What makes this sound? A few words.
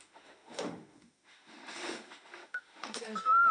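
whistling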